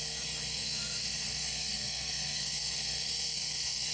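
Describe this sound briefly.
Diesel engines of heavy piling machinery running steadily, with a strong hiss and no hammer blows, and a faint, evenly repeating beep.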